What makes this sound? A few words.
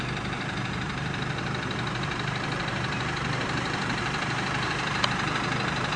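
fire engine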